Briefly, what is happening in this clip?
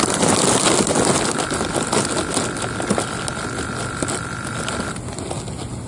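Camera handling noise: a hand and clothing rubbing over the microphone, a dense rustling and crackling.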